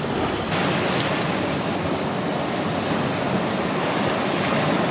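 Ocean surf breaking against shoreline rocks: a steady rush of waves that grows suddenly fuller and louder less than a second in.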